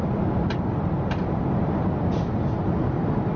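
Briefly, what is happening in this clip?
Steady airliner cabin noise inside a Boeing 777 in flight: an even low rush of engines and airflow.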